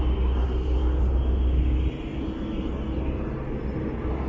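Steady city road-traffic noise beside an elevated expressway: a continuous rumble of passing vehicles with a faint hum. The deepest part of the rumble drops away about two seconds in.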